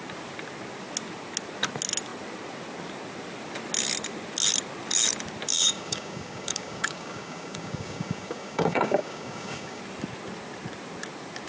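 Hand ratchet with a spark plug socket clicking in short runs as the plugs are backed out of an outboard's cylinder heads, with four quick rasping ratchet strokes about three to five seconds in. One louder knock comes about eight and a half seconds in.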